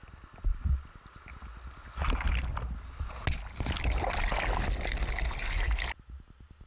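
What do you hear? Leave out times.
River water sloshing and splashing against a camera held at the water's surface, with low rumbling and a few sharp knocks.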